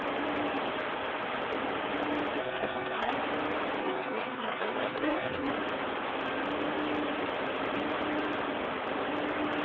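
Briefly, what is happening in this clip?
Fire truck engines running steadily at the scene, loud and constant.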